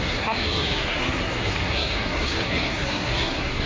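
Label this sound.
birds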